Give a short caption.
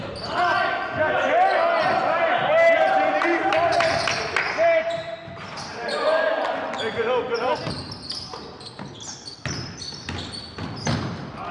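Basketball dribbled on a hardwood gym floor, with sharp rubber-sole sneaker squeaks as players cut and stop, echoing in a large gym.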